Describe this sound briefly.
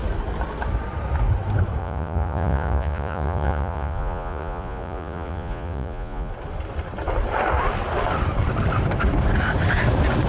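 Vehicle driving, heard from inside the cab: a steady low rumble of engine and road noise.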